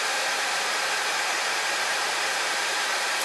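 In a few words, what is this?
hiss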